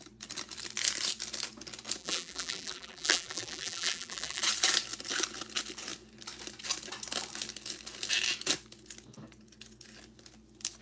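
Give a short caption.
Foil wrapper of a trading-card pack being torn open and crinkled by hand.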